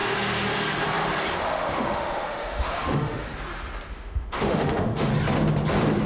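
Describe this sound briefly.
Hand-held electric drill boring into a steel door, its motor pitch wavering under load.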